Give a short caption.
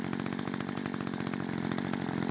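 A two-stroke chainsaw engine runs steadily at about 5,000 to 5,400 rpm.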